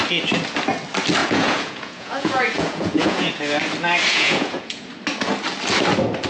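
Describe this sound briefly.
Cardboard boxes and their contents being rummaged and shifted by hand: scattered knocks, thuds and rustles.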